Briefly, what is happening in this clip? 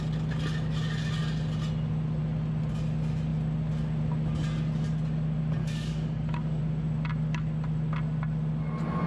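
Vapor-blasting equipment running with a steady low drone.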